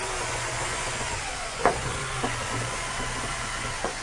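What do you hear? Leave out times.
LEGO Technic large motors, two per axle geared down 1:9, driving a heavy all-wheel-drive telehandler model along.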